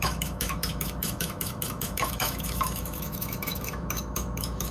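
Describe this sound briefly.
A metal fork beating a raw egg in a small bowl.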